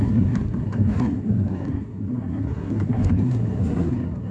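Ford Transit minibus on the move, heard from inside the passenger cabin: a steady low rumble of engine and road noise, with a few faint clicks.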